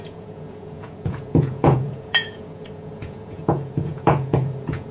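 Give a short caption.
A metal spoon clinking and scraping against a porcelain bowl and dabbing sauce onto sheets of yufka pastry.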